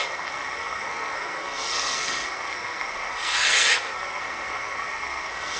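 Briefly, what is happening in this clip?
Heavy breathing of a man doing five double-kettlebell squats: on each rep a quieter breath.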